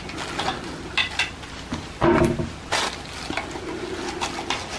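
Small metallic clicks and clinks of hand tools on a transistor's fixing nut and bolt against a metal panel as the fixing is undone, with a louder knock a little over two seconds in.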